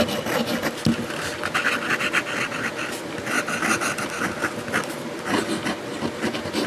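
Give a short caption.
Medium nib of a Waterman fountain pen, turned upside down for reverse writing, scratching faintly and irregularly across lined paper as a sentence is written, stroke by stroke.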